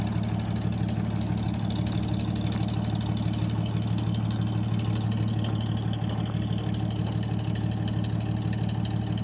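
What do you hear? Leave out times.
1932 Chevrolet coupe's overhead-valve six-cylinder engine idling steadily.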